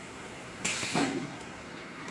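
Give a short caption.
Automatic multi-roll toilet paper packaging machine running.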